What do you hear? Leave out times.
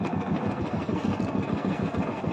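The small engine of an outrigger fishing boat running steadily with a fast, even chug. A few light clicks and knocks sound over it.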